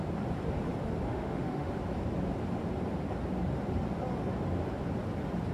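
Waterfall rushing steadily into a pool, an even wash of falling-water noise.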